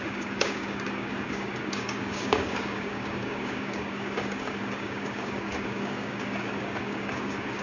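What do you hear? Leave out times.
A steady fan or air-conditioner hum fills the room.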